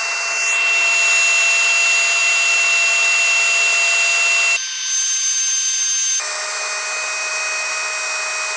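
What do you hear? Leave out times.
Small power tool spinning a diamond-coated bit against a piece of quartzite, grinding at a small edge and a pit in the stone: a steady high whine over a hiss.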